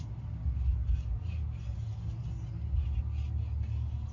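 Steady low rumble, with faint short sounds above it.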